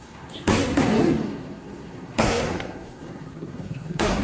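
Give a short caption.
Diwali fireworks going off.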